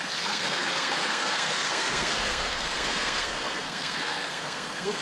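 Small waves breaking and washing up a sandy beach, the surf swelling to its loudest about two seconds in and then easing off.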